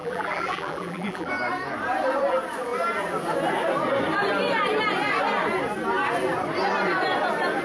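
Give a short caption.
Crowd chatter: many voices talking over one another at once in a packed room, a continuous babble with no single speaker standing out.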